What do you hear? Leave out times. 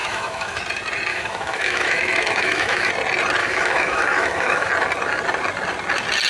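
Glass marble rolling and whirring around plastic funnel bowls of a marble run, with sharp clicks and clacks as it drops through the tubes and lands on the plastic tracks.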